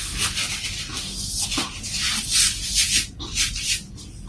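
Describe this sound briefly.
Paper napkin rustling and crinkling as it is handled and wiped across the mouth.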